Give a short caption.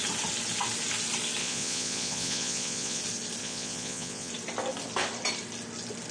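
Salmon fillets sizzling as they fry in oil in a nonstick pan, with a few light clicks of metal tongs against the pan as the pieces are turned and lifted out.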